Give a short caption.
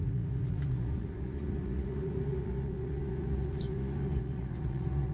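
Airbus A319 cabin noise from a window seat over the wing while taxiing.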